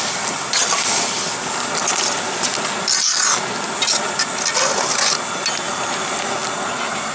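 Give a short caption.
A metal perforated ladle stirring curry in a large metal pot, scraping and clinking against the pot at irregular moments, over a steady simmering hiss. The curry has just had coconut milk poured in.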